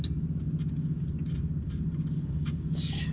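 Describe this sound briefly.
Scattered light metallic clinks and clicks of a wrench working the alternator mounting bolts in a car engine bay, over a steady low drone.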